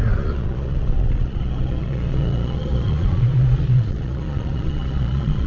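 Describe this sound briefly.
Small motorcycle's engine running as it is ridden at about 30 to 40 km/h, with wind noise on the microphone.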